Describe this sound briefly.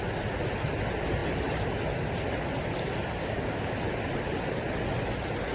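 Steady rushing of a swift river current.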